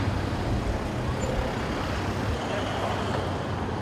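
A convoy of SUVs driving slowly past: a steady low rumble of engines and tyres.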